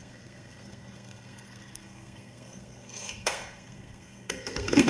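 Glass lid with a metal rim being handled and set down on a cooking pan: a short rustle ending in a click about three and a half seconds in, then a quick run of clicks and a ringing knock near the end as the lid settles on the rim, over a faint steady hiss.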